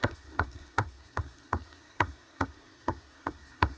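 A drawing stick dabbed again and again onto paper on a tabletop to make dots for sunflower seeds: short, dry taps, about three a second.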